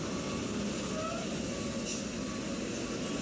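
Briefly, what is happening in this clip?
Heavy diesel trucks running slowly in low gear, with a truck's reversing beeper giving a steady train of short, high beeps throughout.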